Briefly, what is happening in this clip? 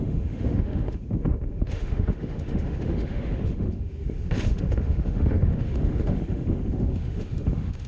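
Downhill mountain bike ridden fast, with tyres rumbling over dirt and wooden trail features and the bike clattering over bumps in frequent sharp knocks. Steady wind rushes over the camera microphone.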